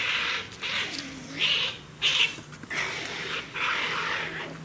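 Tsushima marten making a series of short, breathy, unpitched calls, with two louder ones about one and a half and two and a half seconds in.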